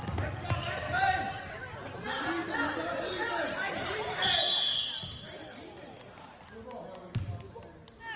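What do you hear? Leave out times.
Basketball dribbled on a hardwood gym floor under overlapping shouts and chatter from players and onlookers, echoing in a large hall.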